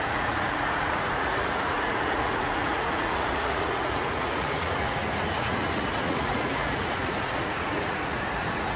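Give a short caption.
Heavy military trucks in a convoy driving past, a steady mix of engine and tyre noise.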